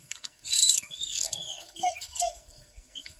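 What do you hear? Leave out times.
A crowd of cats eating crunchy cheese-ball snacks: irregular crunching and scuffling.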